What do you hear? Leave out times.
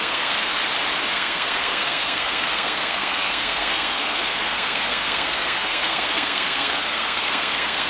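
Small waterfall spilling over boulders into a rocky stream, a steady, unchanging rush of water.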